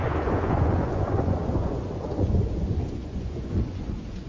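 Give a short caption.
Thunderstorm: steady rain with two claps of thunder.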